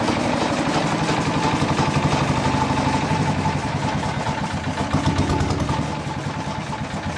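Single-cylinder diesel engine running at a steady, rapid firing beat as it belt-drives a chaff cutter, with the cutter's flywheel and blades chopping green fodder. The sound eases off gradually over the last few seconds.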